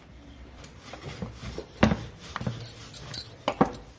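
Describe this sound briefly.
Rolling pin rolling out mathri dough on a wooden board: irregular knocks and clacks as the pin bumps and rolls across the board, about half a dozen louder ones among softer taps.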